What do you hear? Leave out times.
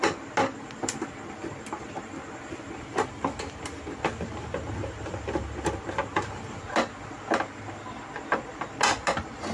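Rapid, continuous clicking of the relays in a V-Guard voltage stabilizer.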